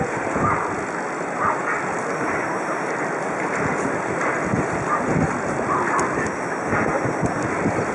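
Wind blowing across the microphone, a steady rushing with irregular buffeting thumps that get stronger near the end.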